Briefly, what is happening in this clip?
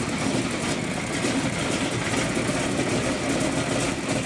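A B-17 bomber's Wright R-1820 Cyclone nine-cylinder radial engines idling, a steady, loud propeller-engine drone.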